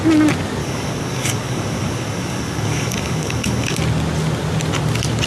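A lip balm being opened out of its cardboard card pack by hand: a few short, sharp clicks and snaps, loudest about three and a half seconds in and again near the end.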